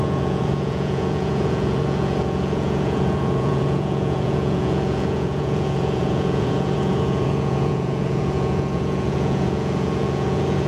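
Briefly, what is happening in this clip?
Helicopter engine and rotors heard from inside the cabin in flight: a loud, steady drone with a constant hum and no change in pitch.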